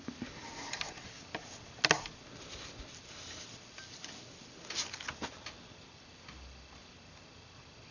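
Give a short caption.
Light handling clicks of a lit copper Zippo lighter.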